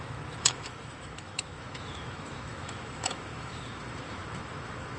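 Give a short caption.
A steel rod prying at a holed freeze plug in an engine block, giving a few sharp metallic clicks at irregular intervals.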